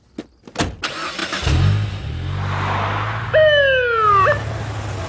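A car door clicks open and thuds shut, then a car engine starts and runs steadily. About three and a half seconds in, a police siren gives one short downward-sliding whoop.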